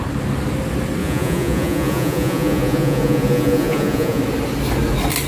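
Industrial four-thread overlock (serger) machine running with a steady hum as it sews a test seam, with a few sharp clicks near the end.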